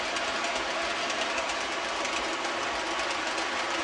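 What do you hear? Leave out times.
O-gauge model train of covered hopper cars rolling past on three-rail track: a steady rumble of wheels with fine, constant clicking.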